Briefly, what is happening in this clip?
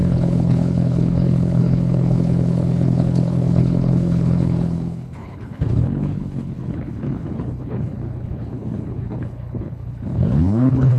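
Audi A4 B9 allroad exhaust, straight-piped through a catless downpipe, a Vibrant bottle-style resonator and a Vibrant Street Power muffler.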